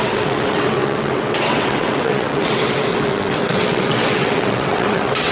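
Badminton rackets striking the shuttlecock in a rally: several sharp cracks about a second apart, the loudest about five seconds in. A steady hum and a brief high squeak near the middle are heard under them.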